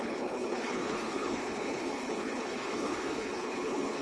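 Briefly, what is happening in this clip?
Xiaomi Mi Robot Vacuum-Mop Essential robot vacuum running while it drives across a tiled floor.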